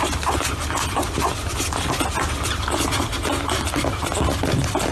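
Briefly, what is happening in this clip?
Newborn puppies nursing: soft suckling and smacking clicks with small squeaks, going on without a break.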